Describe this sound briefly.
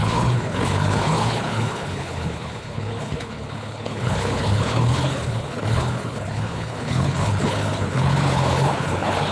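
Kubota M95-series farm tractor's diesel engine running under load as it works a rear rotary tiller through wet mud.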